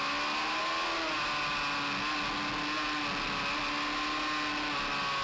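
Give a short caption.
Yamaha R1 inline-four sport-bike engine at racing revs, recorded on the bike itself.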